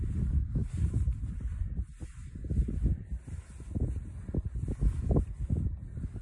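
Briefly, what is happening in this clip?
Wind buffeting the microphone in uneven gusts, a low rumble that swells and fades throughout.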